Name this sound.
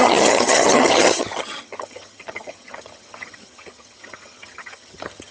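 slurping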